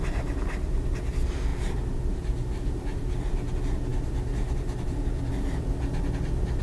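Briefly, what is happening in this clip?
Water brush tip stroking over coloring-book paper, a soft brushing and scratching as it wets watercolour pencil, with a few light taps.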